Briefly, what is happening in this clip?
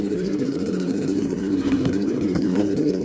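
Simulated engine sound from an RC crawler's Sense Dual ESS sound kit, a steady low engine drone as the truck crawls uphill.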